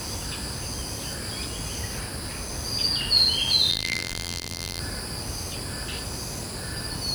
種瓜路, 桃米里, Puli Township - Birds sound
Birds called, Birds singing
Zoom H2n MS+XY
Puli Township, Nantou County, Taiwan, 6 May